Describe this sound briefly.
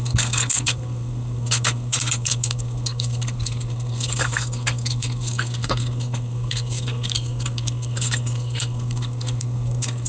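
LEGO bricks clicking and clattering as hands press plastic pieces together and pick through loose parts on a table: irregular sharp clicks.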